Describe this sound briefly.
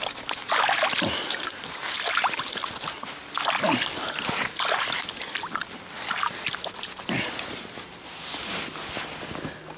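Handling noise in a small fishing boat as a man works over its side: scattered light knocks and rustling, with four short falling squeaks.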